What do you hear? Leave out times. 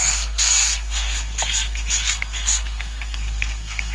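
Swiftlet colony roosting call ('suara inap'), the recording played in swiftlet houses to settle a colony: rapid, buzzy, high twittering chirps.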